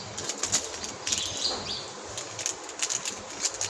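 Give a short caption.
Metallised candy wrappers crinkling and crackling in the hands as a foil-wrapped chocolate lollipop is unwrapped and a chocolate bar wrapper is opened.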